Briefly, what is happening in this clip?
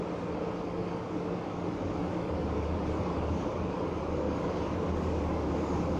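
MTR M-Train electric multiple unit running through an underground tunnel, heard from inside the car: a steady rumble of wheels on rail with a constant motor hum.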